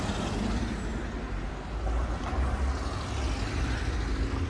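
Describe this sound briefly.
Road traffic on a city street: motor vehicles passing.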